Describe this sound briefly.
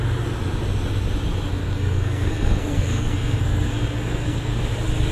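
Passenger train running through a station, heard from inside a carriage: a steady low rumble of wheels on rail.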